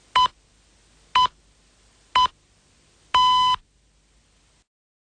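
Radio time signal: three short beeps a second apart, then a longer final beep at the same pitch.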